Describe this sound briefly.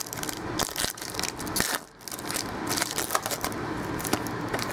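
Foil wrapper of a 2011 Rookies & Stars football card pack torn and crinkled open by hand, with trading cards slid and flicked against each other.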